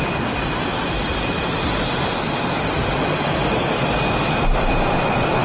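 F/A-18 fighter jets' engines running on the flight line: a steady rushing noise with a high, steady whine over it. A single thump about four and a half seconds in.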